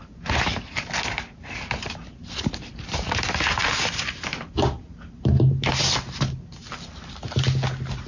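Paper rustling and tearing as a mail envelope is opened and the paperwork inside is handled, in a series of irregular rustles. A sharp knock about halfway through is the loudest sound.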